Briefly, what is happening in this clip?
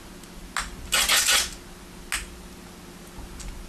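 A small piece cut from a tin can is rubbed on wet-and-dry abrasive paper to round off its sharp edges. The scraping comes in three bursts.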